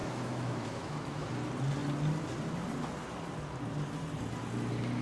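Street traffic: a motor vehicle engine running with a steady low hum over road noise.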